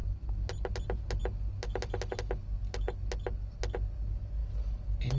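About twenty short clicks in quick runs as the HARDI Controller 5500's arrow-up key is pressed again and again, stepping the register value up to 99. A steady low rumble runs underneath.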